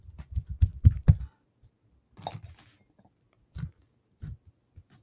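Freshly activated slime being kneaded and stretched by hand: a quick run of wet clicks and squelching pops with low thumps for about the first second and a half, then scattered single pops.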